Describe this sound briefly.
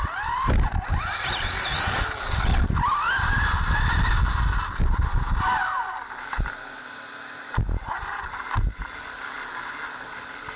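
RC car's motor and gears whining, rising and falling in pitch with the throttle.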